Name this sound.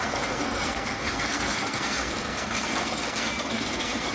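model steam locomotive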